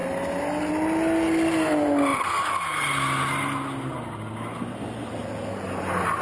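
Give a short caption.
Drift car's engine revving hard, its revs climbing and dropping again and again, with tyres squealing as the car slides sideways.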